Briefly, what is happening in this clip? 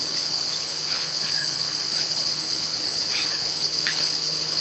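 Steady, high-pitched chorus of insects such as crickets, with a few brief, faint rustles from the white-tailed deer moving in the leaf litter.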